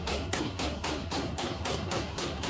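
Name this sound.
pistol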